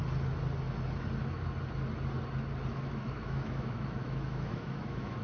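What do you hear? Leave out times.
A steady low hum with a noisy rumble beneath it, unchanging throughout, with no distinct clicks or knocks standing out.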